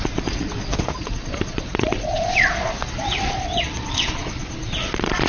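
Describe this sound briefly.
Small birds chirping with short falling calls, over scattered knocks.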